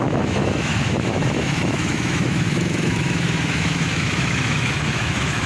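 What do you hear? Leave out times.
Street traffic on a wet road: motor scooters and cars passing with engines running, and tyre noise on the wet asphalt, a steady mix with no single event standing out.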